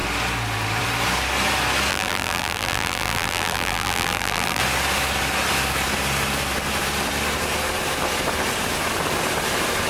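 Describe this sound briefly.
Long-tail boat's engine running steadily under way, with water rushing past the hull and wind on the microphone.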